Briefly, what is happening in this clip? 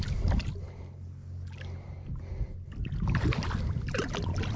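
Shallow river water splashing and sloshing as hands and a fish move through it, in two bouts.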